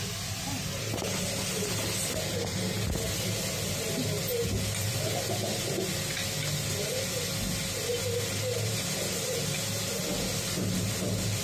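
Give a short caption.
Vegetables sizzling in a steel kadai (wok) on a gas stove, with a steady frying hiss, while a metal spatula stirs and scrapes the pan. There are a few sharp metal clanks, the loudest two early on.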